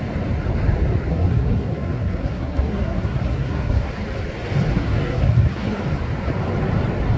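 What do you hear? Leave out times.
Sea waves surging in and washing against shoreline rocks.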